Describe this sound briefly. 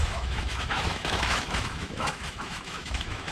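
Footsteps crunching through fresh snow from a walker and several Weimaraners moving about, with a dog making some noise among them.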